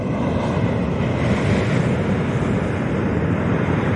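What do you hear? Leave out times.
Ocean surf breaking and washing up the sand, with wind buffeting the microphone.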